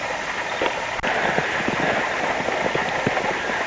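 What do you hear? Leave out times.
Footsteps crunching in fresh snow.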